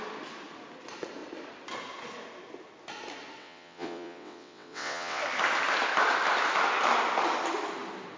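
Badminton rally: sharp racket strikes on the shuttlecock, roughly one a second, ringing in a large hall. From about five seconds in, spectators applaud for around three seconds, then the applause fades.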